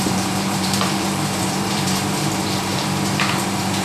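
Onions browning in hot oil in a frying pan, a steady sizzle, over a steady low hum. A couple of light clicks, about a second in and near the end.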